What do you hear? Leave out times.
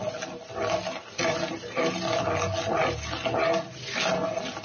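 Wooden spatula stirring and scraping melting sugar around a nonstick kadhai, many short strokes, while the sugar is cooked down to caramel without water for til chikki. A steady hum comes and goes underneath.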